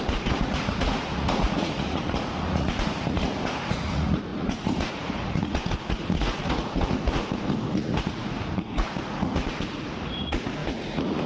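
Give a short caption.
A long string of firecrackers, a 10,000-shot cracker garland, going off in one continuous, rapid crackle of bangs with no break.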